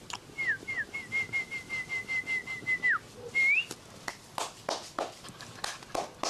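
A person whistling to a puppy: two short falling notes, then a quick run of chirped notes about six a second that ends in a falling glide, and a short rising whistle around three seconds in. After that comes a string of sharp clicks, a few a second.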